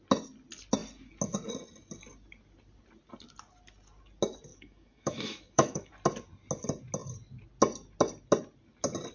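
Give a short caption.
A metal fork clinking and scraping on a plate in many short sharp strikes, mixed with close-up chewing and slurping of spaghetti.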